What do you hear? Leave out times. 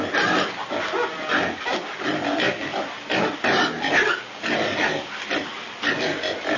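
Many pigs squealing and grunting together at feeding time, a dense, continuous din.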